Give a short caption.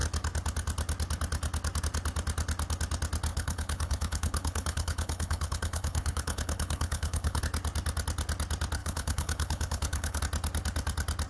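1954 John Deere 40's two-cylinder engine idling steadily after a cold start, an even run of exhaust pulses with no change in speed.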